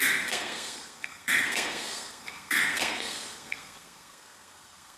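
Three loud bangs about a second and a half apart, each ringing and echoing away slowly through the empty factory building, with a few small ticks between them. The speaker calls them very strange sounds.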